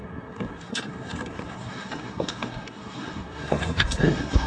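Water lapping and sloshing against the plastic hull of a Hobie Passport 10.5 fishing kayak on a calm sea, with a few light knocks and taps on the hull, more of them about four seconds in.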